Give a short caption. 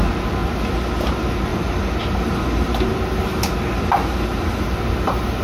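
Steady low hum inside the cab of a Tobu 50000-series electric train standing almost still.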